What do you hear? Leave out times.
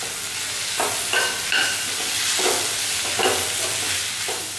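A spatula stirring soya-chunk fry with grated coconut in a metal kadai over a soft sizzle.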